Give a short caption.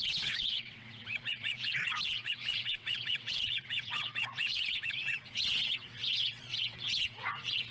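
Juvenile ospreys calling on the nest: a continuous run of rapid, high, piercing chirps, typical of young ospreys begging for food while a fish is being eaten.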